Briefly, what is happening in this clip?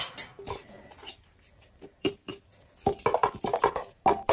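Spatulas scraping and tapping on the stainless-steel cold plate of a rolled ice cream machine.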